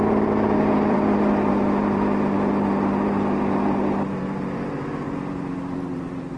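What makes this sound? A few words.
truck engine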